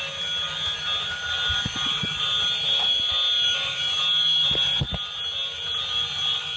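Battery-powered Thomas the Tank Engine toy running along a wooden floor: its small electric motor and gears whine steadily over the rumble of its plastic wheels. Two sharp knocks come about four and a half seconds in.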